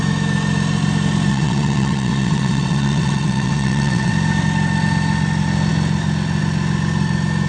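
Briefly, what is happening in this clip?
Campagna T-Rex 16SP's BMW inline-six engine idling steadily, an even hum that does not change.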